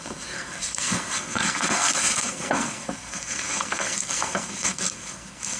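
Handling noise from a doll and a plastic dollhouse: scattered light clicks and taps with soft rustling as the doll is moved about.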